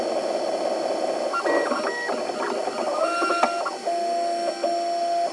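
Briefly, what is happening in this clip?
FDM 3D printer at work: its stepper motors whine in steady tones that jump from one pitch to another as the print head changes speed and direction, with light clicks and ticks throughout.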